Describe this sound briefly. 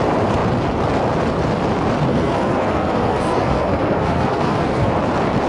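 Steady rush of wind and engine noise from a moving motorbike, even throughout with no changes.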